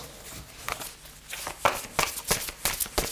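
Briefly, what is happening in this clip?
A deck of oracle cards being shuffled by hand: a continuous run of quick, dense papery flicks and clicks, easing off briefly a couple of times.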